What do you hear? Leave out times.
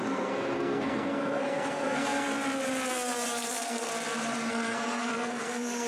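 Historic formula racing car (F2/F3000/Formula Nippon-era single-seater) at high revs on the straight, passing by.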